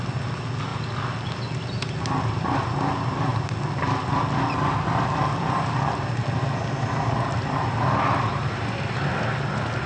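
Quad bike engines running at a distance: a steady low hum, with more engine noise from about two seconds in that swells briefly around eight seconds.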